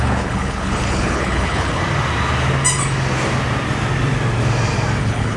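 Steady low mechanical hum with a noisy background haze, of the kind heard near road traffic or running machinery. A short, quick rattle of clicks comes about two and a half seconds in.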